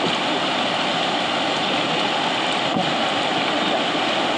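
Steady rushing of a shallow, rocky river flowing past, with a single sharp knock about three seconds in.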